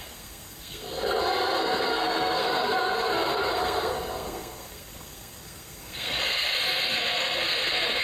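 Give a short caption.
A man's slow, even, deliberate yoga breathing, faintly heard.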